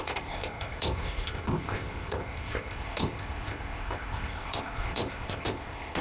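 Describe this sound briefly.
Thin 0.9 mm sheet-steel repair wheel-arch panel being forced by hand into a car's rear wheel arch. The metal gives irregular sharp clicks and knocks as it flexes and catches against the arch edge.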